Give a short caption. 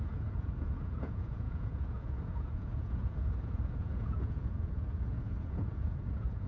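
Steady running noise of a JR West 223 series 2000 electric train heard from the driver's cab: a continuous low rumble of the train moving along the track.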